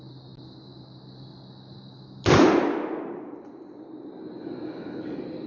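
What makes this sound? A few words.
shotgun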